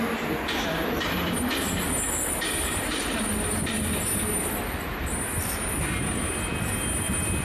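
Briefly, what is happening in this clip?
A Class 197 diesel multiple unit runs in slowly over the station points: steady running noise.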